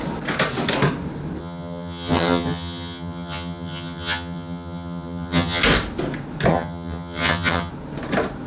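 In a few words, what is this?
door latch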